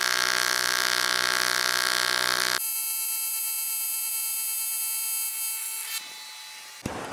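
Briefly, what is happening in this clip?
AC TIG welding arc on aluminum.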